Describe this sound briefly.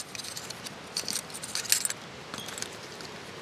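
A spoon stirring and scraping in a bowl, working oil, sweetener and crushed spruce tips into a dry almond-flour bannock mix: short, scattered scrapes and clicks with quiet between them.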